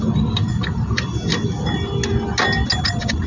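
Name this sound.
metal parts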